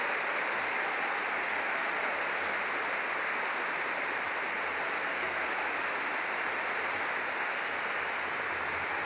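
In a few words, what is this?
applause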